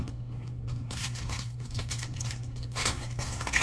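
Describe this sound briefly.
Foil wrappers of Panini Certified basketball card packs being torn open and crinkled in bursts, with the cards handled in between. A steady low hum runs underneath.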